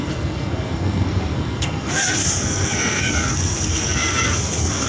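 A string of short honk-like squawks, roughly every half second, starting with a click about two seconds in, over a steady low rumble and a thin high whine.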